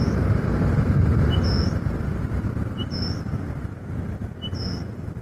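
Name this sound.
bird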